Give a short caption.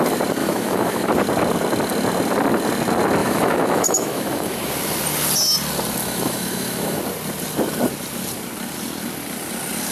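Street traffic heard from a moving vehicle: engines running and road noise that swells and eases.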